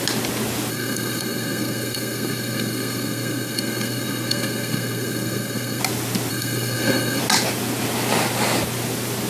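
Scattered faint clicks of a pick and rubber bands against a plastic Rainbow Loom as bands are hooked and pulled over the pegs, with one sharper click a little under seven and a half seconds in and soft rustling around it.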